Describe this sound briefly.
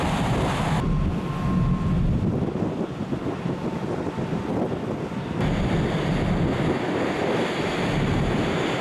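Wind buffeting the microphone on a ferry's open deck: a steady rushing noise with gusty low rumbles, its character shifting abruptly a few times.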